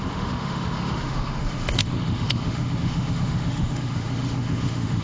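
Yamaha 9.9/15 two-stroke outboard motor idling steadily just after a cold morning start, left running to warm up. Two light clicks come about one and a half seconds in.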